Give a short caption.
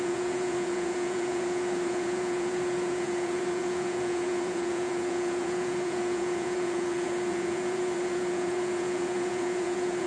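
Siemens Simodrive 611 drive on a repair test rig, running under test: a loud, steady machine whir with a strong steady hum-tone.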